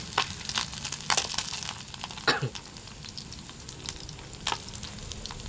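Fish deep-frying in hot oil in a small pan over a wood fire: a steady sizzle broken by many sharp crackling pops of spattering oil, with the occasional scrape of a wooden stick stirring the pan.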